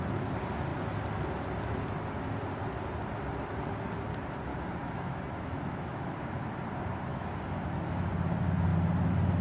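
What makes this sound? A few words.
hummingbird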